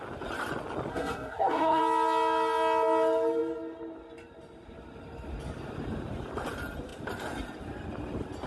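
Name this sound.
train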